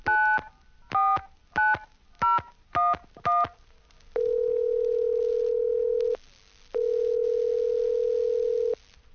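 Touch-tone telephone dialing: six short keypad beeps in quick succession, then the line ringing through with two long ringback tones of about two seconds each.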